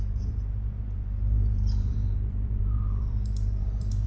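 Steady low electrical hum, with faint computer mouse clicks, two close together about three and a half seconds in.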